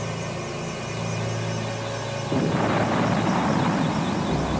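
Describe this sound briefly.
A steady low jet-engine drone.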